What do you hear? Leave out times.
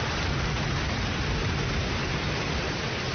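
Steady rain sound, a dense, even hiss that slowly grows fainter.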